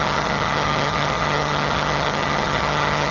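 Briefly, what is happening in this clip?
Rebuilt Honda 6500 generator's engine running steadily with no load on its first run after reassembly.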